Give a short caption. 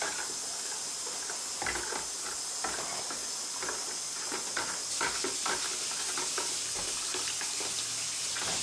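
A hand stirring a bucket of army worms, sugar and warm water: steady wet sloshing and swishing with scattered short clicks, mixing in the sugar settled on the bottom.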